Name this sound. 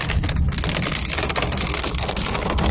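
rain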